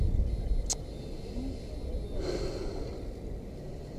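A man breathing out heavily once, about two and a half seconds in, over a steady low wind rumble on the action camera's microphone. There is a short sharp click about a second in.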